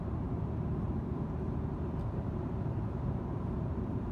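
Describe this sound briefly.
Steady low rumble of an airliner's cabin, with a faint steady hum and a few soft clicks.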